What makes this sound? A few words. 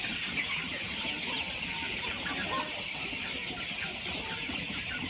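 chicken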